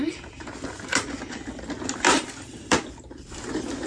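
Fingers pressing and prying at the perforated cardboard door of a Lindt chocolate advent calendar: three sharp clicks, the loudest about two and a quarter seconds in.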